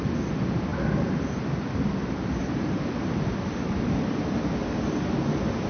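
Night insects chirping in short high notes about once a second, over a steady low background noise.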